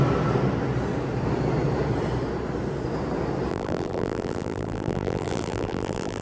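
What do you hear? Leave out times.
New York City subway train of R142-series cars pulling out of an underground station.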